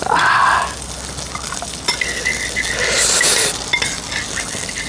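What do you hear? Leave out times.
A metal spoon stirring and scraping a runny paprika marinade in a ceramic dish, with a few sharp clinks of spoon against the dish and two louder scraping swishes. A faint steady sizzle of pork tenderloin in a frying pan runs underneath.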